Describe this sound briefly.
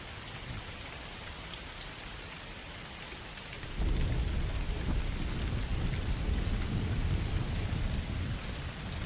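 Steady rainfall hiss.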